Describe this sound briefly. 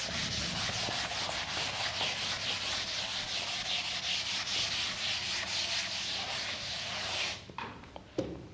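Blackboard duster wiping chalk off a chalkboard in rapid back-and-forth strokes.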